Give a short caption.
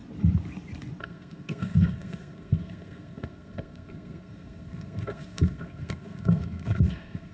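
Handling noise from hand-weaving 550 paracord on a wooden bracelet jig: irregular knocks and taps as the cord is threaded and pulled tight against the jig, with soft rubbing of cord, over a faint steady hum.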